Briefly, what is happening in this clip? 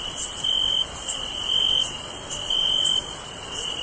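Night crickets chirping.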